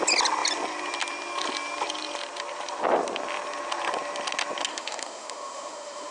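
Screwdriver scraping and picking crusted dirt off a small lawnmower carburetor: scattered short scrapes and clicks of steel on the metal body. A faint steady hum runs underneath.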